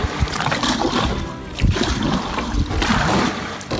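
Canoe paddle strokes in river water: irregular splashes and drips as the blade dips and pulls, with wind buffeting the microphone.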